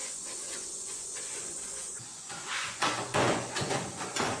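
A faint steady hiss, then, about two and a half seconds in, a run of knocks and two loud thuds as a small CRT television's plastic cabinet is shifted about on a wooden table.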